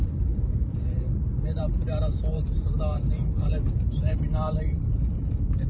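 Steady low road and engine rumble inside a car's cabin, with a man talking over it in short phrases.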